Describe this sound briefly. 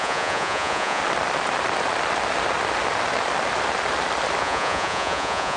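Heavy rain pouring steadily, a dense even hiss of a tropical downpour with no let-up.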